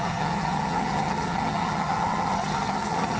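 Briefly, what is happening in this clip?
Onboard sound of a Swissauto 250 four-stroke twin kart engine at racing speed, its pitch falling off into corners and climbing again under acceleration.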